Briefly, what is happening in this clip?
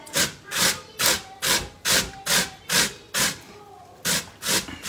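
A large cucumber being grated on a metal box grater into a plastic bowl.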